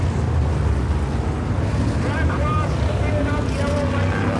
Hudson Speedway - Supermodified Feature Race
The feature race for the 18 SMAC 350 Supermodifieds. Since they have to be push started it takes awhile for the race to actually start.